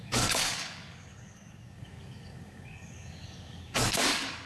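Two shots from a .22 Hatsan Factor RC Sniper Long PCP air rifle, about three and a half seconds apart. Each is a sharp crack with a short fading ring.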